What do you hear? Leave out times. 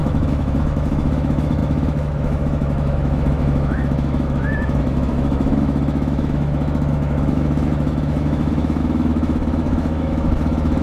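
Yamaha YZ125X two-stroke 125 cc single-cylinder dirt bike on the move.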